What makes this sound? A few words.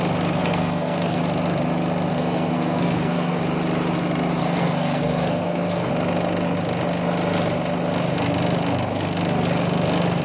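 vibrating table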